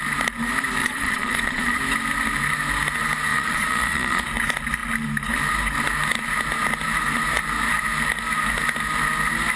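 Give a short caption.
Modified production speedway car's engine running hard during a race, heard from inside the cockpit: loud and steady, its pitch wavering slightly up and down, with wind noise over it.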